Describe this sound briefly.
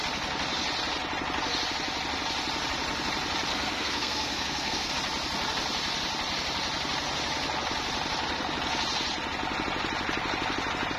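Single-cylinder stationary diesel engine running steadily under load, driving a circular saw that rips a log slab lengthwise into boards. A high saw sound drops out briefly a few times.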